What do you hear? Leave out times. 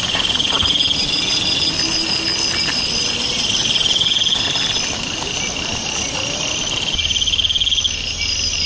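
Night-time animal chorus.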